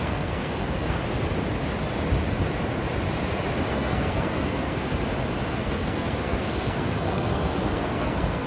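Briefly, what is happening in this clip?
Ocean waves breaking and washing up on a beach in a steady rush, with wind rumbling on the microphone.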